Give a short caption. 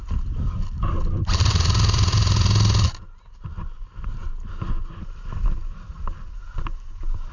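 Footsteps on a muddy path and branches brushing past as a player moves through scrub, with irregular thuds and rustling.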